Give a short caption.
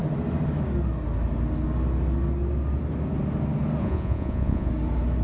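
Mercedes-Benz O530 Citaro bus's OM457hLA straight-six turbo diesel, heard from inside the cabin while the bus drives. The engine note rises under acceleration and steps down several times as the ZF Ecomat automatic gearbox changes gear.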